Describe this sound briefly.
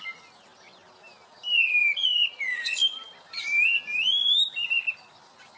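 A thrush singing.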